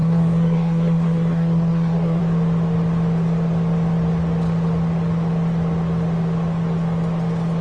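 Large bowl-shaped standing temple bell ringing on after a strike, with no new stroke: a deep steady hum and a higher overtone that pulses, slowly fading.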